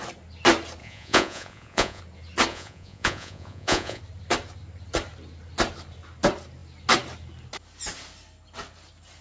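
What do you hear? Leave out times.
A long wooden pestle pounding into a wooden log mortar, pounding cassava.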